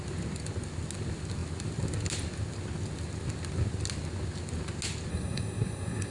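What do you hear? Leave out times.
Wood logs burning in a fireplace: a steady low rumble of flame with scattered sharp crackles and pops.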